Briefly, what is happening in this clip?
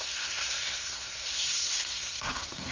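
Butter sizzling and crackling as it melts in a saucepan over a gas flame.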